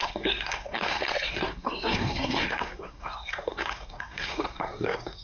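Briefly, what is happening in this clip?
Close-miked eating by hand: chewing, biting and the wet squish of fingers mashing idli and vada, heard as a dense string of short moist clicks and crunches.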